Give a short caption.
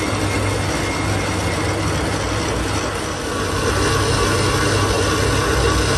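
Metal lathe running, its chuck spinning an iron gearbox pinion workpiece as it is machined: a steady mechanical drone with a low hum.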